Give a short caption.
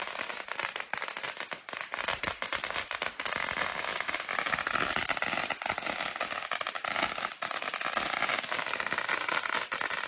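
A 10,000-round string of firecrackers going off in a continuous, dense rapid-fire crackle of bangs.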